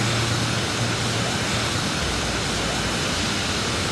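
Molten steel pouring from an open-hearth furnace into a ladle: a steady rushing noise with a low hum underneath that drops to a deeper rumble about halfway through.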